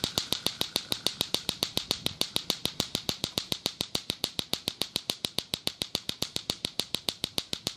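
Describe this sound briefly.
Lato-lato clackers: two plastic balls on a string knocking together.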